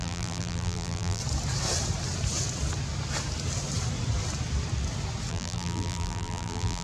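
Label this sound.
ambient noise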